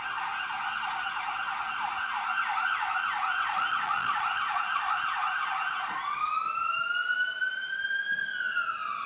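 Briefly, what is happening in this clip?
Emergency vehicle siren.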